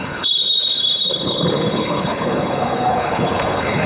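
Indoor basketball game: a ball bouncing on the hardwood court and short high squeaks from sneakers, with players' voices calling out in the hall.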